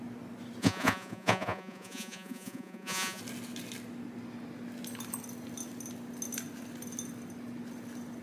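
Potting mix with perlite being scooped from a plastic bin with a plastic scoop and poured into a small terracotta pot: scattered light clicks and taps, a short rustle about three seconds in, then a patter of small gritty ticks. A faint steady hum runs underneath.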